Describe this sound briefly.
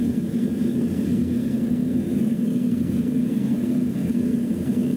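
1000 cc BMW superbike inline-four engines idling steadily, with the throttle blipped in short, sharp revs that rise and fall.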